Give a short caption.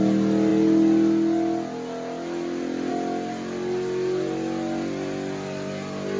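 Skip White Performance 555 cubic-inch V8 running under load on an engine dynamometer during an acceleration pull, its revs climbing steadily from about 4,100 to 6,100 rpm.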